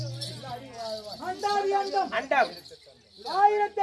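A man's voice in sung, drawn-out lines from a Tamil therukoothu street-theatre performance, with two long held notes that fall away at their ends, over a faint high jingling shimmer. A low steady hum fades out about a second in.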